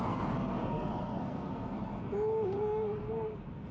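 A steady rushing background noise, with a short closed-mouth hummed vocal sound, like an 'mm-hmm', held for about a second just past the middle.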